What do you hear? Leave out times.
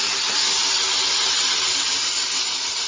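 Power drill spinning a rotary dryer vent cleaning brush on extension rods through a foil flex duct hose, the brush scrubbing lint from the inside of the hose.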